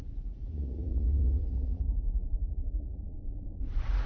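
A loud, deep rumble with almost nothing higher in it. From about halfway through it sounds more muffled still, with the upper sounds cut off entirely.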